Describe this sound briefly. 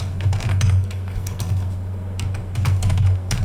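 Typing on a computer keyboard: quick, irregular keystrokes over a steady low hum.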